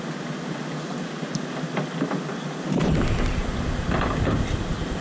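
Steady wind and sea noise out on an open boat, with a low wind rumble on the microphone from about three seconds in and a few short knocks.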